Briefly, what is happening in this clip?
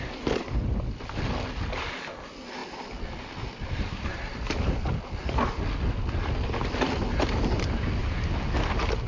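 Wind buffeting a chest-mounted GoPro microphone as a full-suspension mountain bike rolls over rocky trail, with frequent knocks and rattles from the tyres and bike hitting rock.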